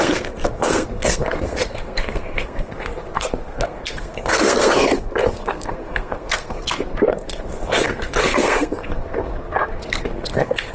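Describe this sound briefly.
Close-miked mouth sounds of eating chili-sauced braised meat: wet smacking, biting and chewing clicks throughout, with several longer, louder sucking sounds as the sauce and flesh are pulled off the piece.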